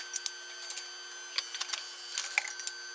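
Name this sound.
metal parts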